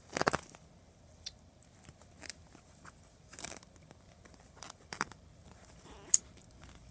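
Kittens playing on a fabric cushion: scattered short scratches, rustles and light taps of paws and claws on cloth, loudest in a brief cluster about half a second in, with a sharp tick a little past the middle.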